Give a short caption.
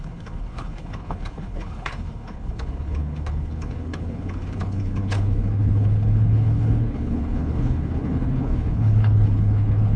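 Tow vehicle's engine and road noise heard from inside the cab while pulling a travel trailer.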